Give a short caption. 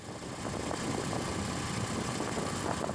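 Motorcycle engine running steadily at road speed, with wind buffeting the microphone in uneven surges.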